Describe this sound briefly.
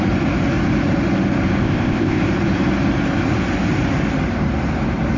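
Wheel loader's diesel engine working under load as it pushes and scoops soil.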